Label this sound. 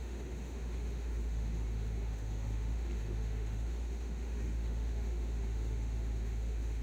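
stream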